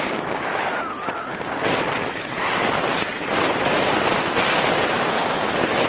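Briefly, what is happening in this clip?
Wind buffeting the microphone of a camera moving downhill at speed, mixed with the steady hiss and scrape of a snowboard sliding and carving over snow, swelling and easing through the turns.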